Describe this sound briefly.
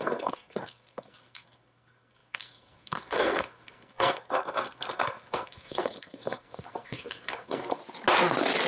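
A cardboard shipping box being opened with a key: packing tape cut and ripped, and cardboard flaps scraping and rustling in irregular bursts, with a couple of sharp knocks.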